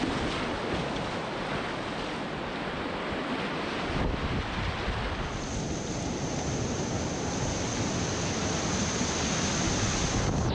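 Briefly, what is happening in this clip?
Whitewater rapids rushing around a kayak, with wind buffeting the camera microphone.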